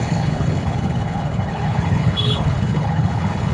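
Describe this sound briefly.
Gridlocked street traffic, with engines of motorbikes, auto-rickshaws and cars running at a standstill in a steady low rumble. Vehicle horns honk now and then.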